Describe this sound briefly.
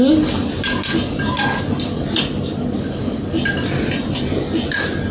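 A spoon clinking and scraping against a bowl as noodles are eaten, with a handful of sharp clinks spread through.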